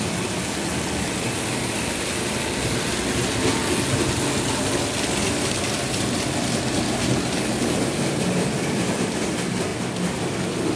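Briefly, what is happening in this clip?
Märklin H0 model train, a BR 23 steam locomotive model pulling wagons, running steadily on the track: a continuous whirr of the small electric motor and the rolling of metal wheels on the rails.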